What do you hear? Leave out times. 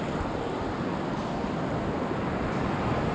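Loud, steady rush of whitewater in a steep mountain creek rapid, heard close up from a small inflatable packraft running through it.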